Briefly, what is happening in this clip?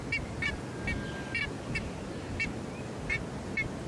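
Scarlet ibis calling.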